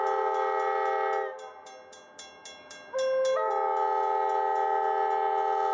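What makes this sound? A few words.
train horn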